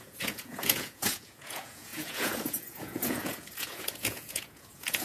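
Leather handbags being handled: scattered rustling with sharp clicks and taps, the sharpest a little after half a second in and again near the end.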